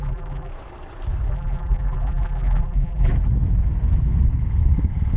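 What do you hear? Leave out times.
Tram running slowly along the track, heard from on board.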